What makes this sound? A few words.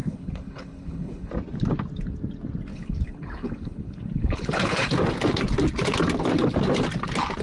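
water splash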